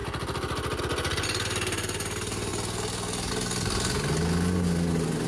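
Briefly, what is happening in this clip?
Vibrating plate compactor's small petrol engine running as the plate is worked over a sand bed.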